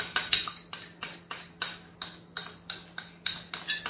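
A ceramic bowl being tapped over and over to empty cornflour out of it, giving short, sharp clinks at about three a second.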